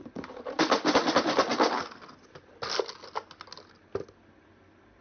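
Raffle draw box being shaken: a rapid rattling clatter of the pieces inside for about a second. A shorter rattle and a few separate knocks and clicks follow as the box's lid is handled.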